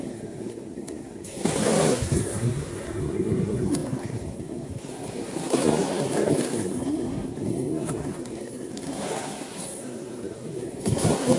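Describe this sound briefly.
Small waves breaking and washing up a sandy shore.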